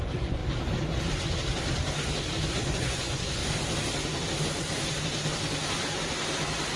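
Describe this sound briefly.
Automatic tunnel car wash heard from inside a truck cab: water spray and spinning cloth brushes working over the windshield and body, a steady rushing noise over a low rumble.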